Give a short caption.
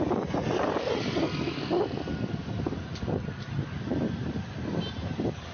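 Road traffic on a busy city street: cars and motorbikes passing in an uneven, continuous rumble that swells and dips.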